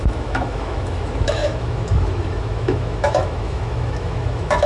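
Steel spoon clinking against a steel container and kadai while ghee is scooped into the hot pan: a handful of short metallic clicks and taps, irregularly spaced, a couple of them in quick pairs.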